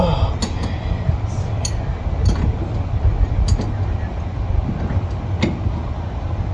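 Scattered light metallic clicks and taps from a car battery terminal being worked on by hand under the hood, over a steady low rumble.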